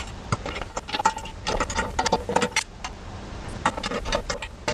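Irregular metallic clicks and light clinks of small wheel-assembly hardware, bolts and nuts, being handled and fitted by hand on a 3-piece wheel.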